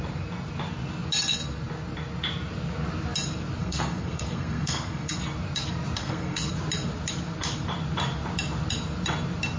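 A metal spoon clinking against a ceramic plate of minced pork in a run of light, quick clinks, about two or three a second, starting about three seconds in. A steady low kitchen hum runs underneath.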